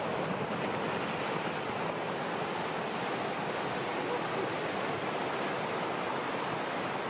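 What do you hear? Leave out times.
Rockfall from a collapsing mountain cliff.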